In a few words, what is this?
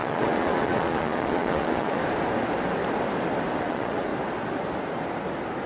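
rain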